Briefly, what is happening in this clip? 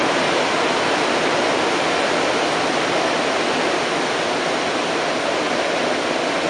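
MR-73 rubber-tyred metro train running steadily through a tunnel, heard from inside the passenger car: a loud, even rolling rush with a faint low hum beneath it.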